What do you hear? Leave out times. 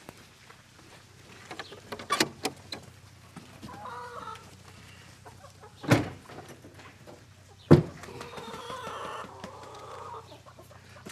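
Chickens clucking inside a barn as its wooden door is opened.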